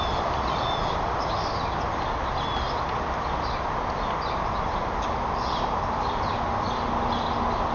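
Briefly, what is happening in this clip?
Birds chirping in many short, high calls scattered throughout, over a steady low background rush.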